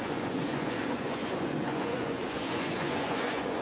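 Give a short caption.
A double-stack container freight train's well cars rolling steadily past, a continuous rumble and rattle broken by frequent short clicks and knocks from the wheels.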